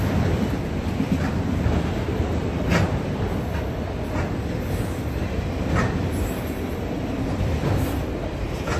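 Freight train of autorack cars rolling past at speed: a steady rumble with wheels clacking over the crossing every second or two. The sound eases off near the end as the last car goes by.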